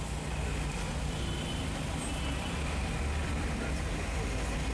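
Busy city traffic at close range: a steady low rumble of engines from the buses, cars and auto-rickshaws around, with road noise.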